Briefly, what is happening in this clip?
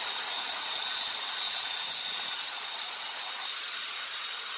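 Miter saw with a Mollar TCT (carbide-tipped) metal-cutting blade running and cutting slowly through a metal bar: a steady high whine over a continuous gritty hiss from the teeth in the metal.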